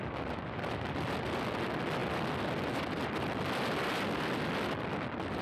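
Wind buffeting the microphone: a loud, steady rushing with no engine or other pitched sound in it.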